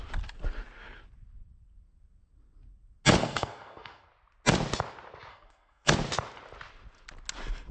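Three rifle shots from a semi-automatic CMP M1 Garand chambered in .308, about a second and a half apart, each trailing off briefly. Crunching on gravel from the shooter moving comes before the shots and picks up again after them.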